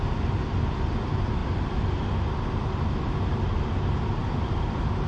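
Diesel train engine running with a steady low rumble and hum.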